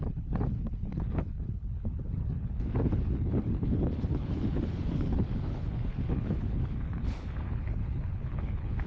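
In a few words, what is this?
wind noise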